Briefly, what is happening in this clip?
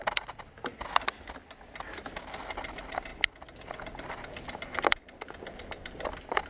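Close handling noise on an action camera: irregular scrapes, rustles and sharp clicks.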